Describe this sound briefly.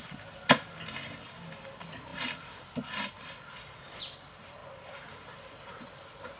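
Chopping.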